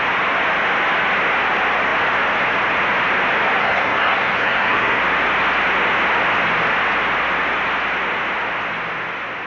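Theatre audience applauding in a steady, even wash after a ballet dance, fading out near the end.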